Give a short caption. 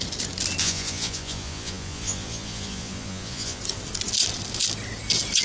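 Eurasian red squirrel scrabbling and scratching on a wooden bird feeder house.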